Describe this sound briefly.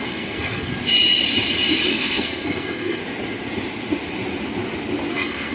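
KAI Commuter 6000-series electric commuter train (KRL) running past on the track: a steady rumble of wheels on rail, with high-pitched wheel squeal coming and going in several spells.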